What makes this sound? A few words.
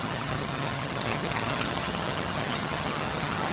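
waterfall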